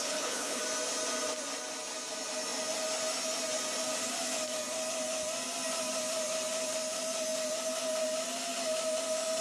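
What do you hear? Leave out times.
Band sawmill cutting through an old timber beam: a steady, loud whine from the blade and drive with a hiss of sawing over it.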